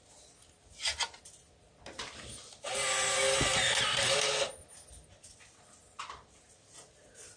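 Alpine 7906R car CD player's disc mechanism loading a disc: a couple of clicks, then a motor whirring steadily for nearly two seconds, then a few faint clicks near the end.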